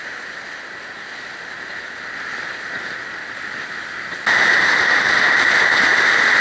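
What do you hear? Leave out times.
Wind and water rushing past a windsurfing rig as the board sails over choppy water, heard as a steady hiss with wind on the microphone.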